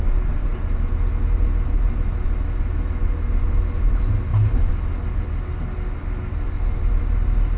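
Passenger train running along the track, heard from inside the carriage as a steady low rumble, with a single sharp knock a little under halfway through.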